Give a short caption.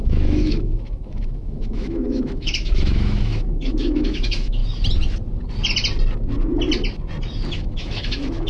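Small finches chirping and twittering in quick, high calls around a drinker, with a low cooing underneath. A few short soft thumps stand out as the loudest sounds.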